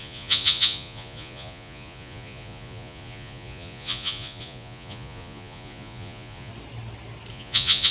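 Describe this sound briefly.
Steady high-pitched drone of insects in dense vegetation.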